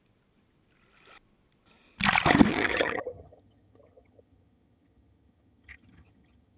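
Swimming-pool water splashing and sloshing over a waterproof camera at the surface, with one loud rush of water about two seconds in that lasts about a second. A few faint sloshes and a short click follow.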